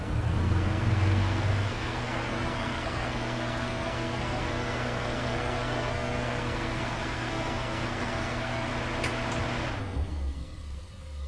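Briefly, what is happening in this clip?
Two SilentiumPC Stella HP ARGB 140 mm radiator fans of a Navis EVO ARGB 280 V2 liquid cooler running at their maximum speed: a steady rush of air with a faint hum.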